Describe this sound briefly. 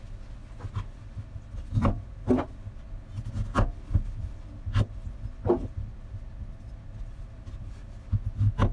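Kitchen knife cutting broccoli florets on a wooden cutting board.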